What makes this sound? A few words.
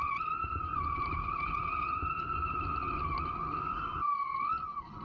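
kitefoil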